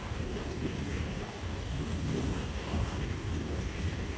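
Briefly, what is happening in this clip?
Hillside stream rushing down over rocks in a steady roar of water, with a flickering low rumble underneath.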